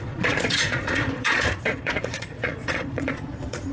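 A whole pohala fish being rubbed with turmeric and salt on a steel plate: irregular scrapes and clinks of the fish and hand against the metal plate. They stop shortly before the end.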